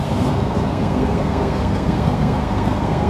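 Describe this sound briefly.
Kawasaki C151 metro train running along the track, heard from inside the carriage: a steady rumble of wheels and running gear, with a faint high whine at times.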